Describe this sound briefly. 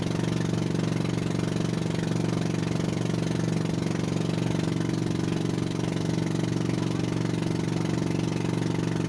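Outrigger fishing boat's engine running steadily while the boat is underway, at an even, unchanging speed.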